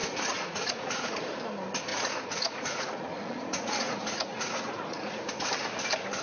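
Automatic aluminium tube filling and sealing machine running: a steady mechanical clatter of many quick, irregular clicks and knocks.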